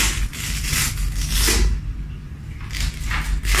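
Hook-and-loop (Velcro) patch being pressed onto and ripped off a plate carrier's loop panel: several short rasping tears, the longest near the end, as the grip of the hook side is tested.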